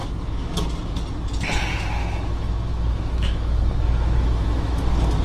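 Steady low hum under a few light clicks and knocks and a short rustle about one and a half seconds in, from the wooden pantry cabinet door and its wire racks being handled in the motorhome.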